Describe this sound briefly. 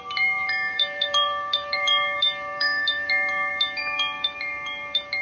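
Clear, bell-like ringing notes at a handful of fixed pitches.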